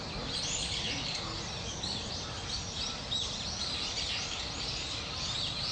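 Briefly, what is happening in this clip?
Small birds chirping and twittering throughout.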